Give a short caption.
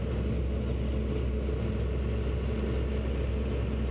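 An engine running at a steady speed: a constant low hum that neither rises nor falls, with a wash of noise over it.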